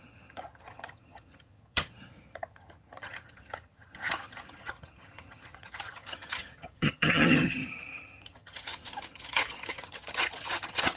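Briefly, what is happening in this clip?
Foil trading-card pack being handled, torn open and crinkled.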